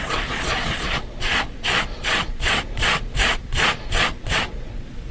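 A metal lathe gear rubbed back and forth on a Scotch-Brite abrasive pad to clean it, in quick hissing strokes about three a second. The strokes start faint, grow stronger after about a second, and stop near the end.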